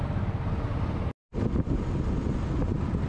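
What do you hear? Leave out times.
Motorcycle engine and road noise picked up by a helmet camera, with wind buffeting the microphone.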